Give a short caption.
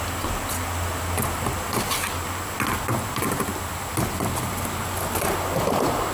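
Skateboard riding a concrete ramp.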